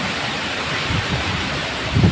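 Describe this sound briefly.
Steady hiss of typhoon rain and strong wind through tree foliage.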